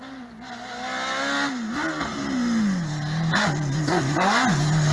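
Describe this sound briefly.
Racing car engines on a hill-climb slalom, revving up and dropping back repeatedly as a car brakes and accelerates through the cone chicanes.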